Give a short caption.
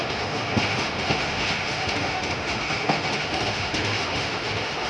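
Passenger train coach running along the track, heard from inside.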